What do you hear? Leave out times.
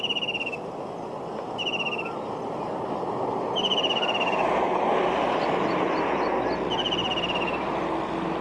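White-throated kingfisher calling.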